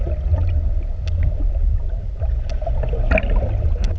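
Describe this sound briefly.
Underwater sound picked up by a camera held just below the sea surface: a steady low rumble and hum, with a few short splashy knocks and bubble noises.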